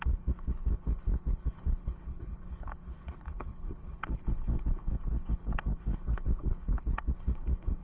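Rapid low thumping and rattling as a mountain bike rolls over a bumpy path, with sharper clicks now and then.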